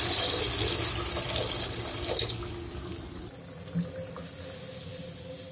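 Water poured into a wok of hot oil and fried masala, splashing and sizzling to make the gravy for an egg curry. The pouring hiss eases off about three and a half seconds in.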